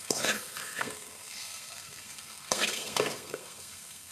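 Metal spatula scraping and turning pieces of steamed moong dal cake with onions in a metal kadai, a few strokes about a second in and again near three seconds, over a low sizzle of oil on a low flame.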